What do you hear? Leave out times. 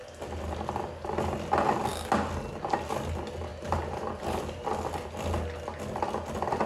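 Electric hand mixer running, beating softened cream cheese in a bowl, with a steady motor hum and irregular clacks.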